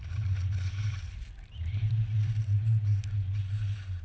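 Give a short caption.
Skiing fast through deep powder: wind buffets the camera's microphone in long low rumbling stretches, with the hiss of skis spraying snow through the turns.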